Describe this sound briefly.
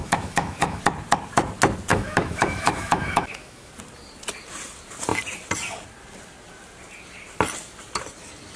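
Cleaver chopping tomatoes on a wooden chopping block.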